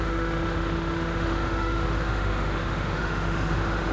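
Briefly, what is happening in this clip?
Qvale Mangusta's Ford 4.6-litre V8 idling steadily with the air conditioning on, a constant even hum.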